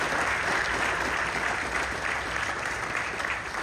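Audience applauding, a dense clapping that starts to die down near the end.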